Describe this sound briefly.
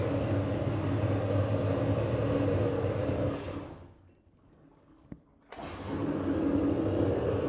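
Vixen Aquablast 1215 vapour-blasting cabinet running: a steady machine hum under the hiss of the water-and-abrasive jet blasting a metal part.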